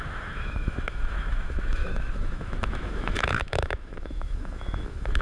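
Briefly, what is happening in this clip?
Airflow buffeting a GoPro Hero 3 camera's microphone in paraglider flight: a steady rush of wind noise. A few sharp clicks and knocks come through it.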